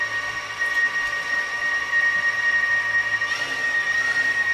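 DJI Phantom 4 Pro quadcopter's four motors and propellers spinning at idle with the drone resting on the ground, a steady high-pitched whine.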